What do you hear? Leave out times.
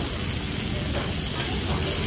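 Potato masala and a dosa sizzling on a hot flat iron griddle, over a steady low rumble.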